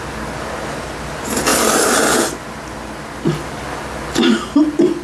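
Person slurping a mouthful of spicy stir-fried instant noodles in one loud, rushing draw lasting about a second, starting about a second in. Near the end come a few short chewing and mouth sounds.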